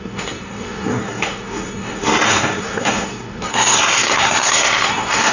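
Paper takeaway bag rustling and crinkling as a hand rummages inside it. There is a short burst a little over one and a half seconds in, then a longer, louder spell of crinkling from nearly three and a half seconds in.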